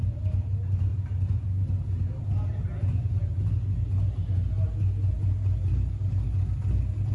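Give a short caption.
Fiat Uno 1.6R's four-cylinder engine, fitted with FuelTech FT300 injection and a Bravo 288 camshaft, running steadily while its ignition timing is set with a timing light.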